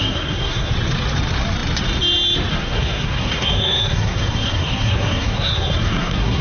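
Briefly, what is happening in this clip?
Road traffic noise.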